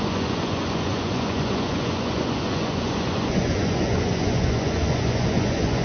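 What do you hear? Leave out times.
Rain-swollen mountain stream in flood, white water rushing and churning over rock in a steady, dense rush.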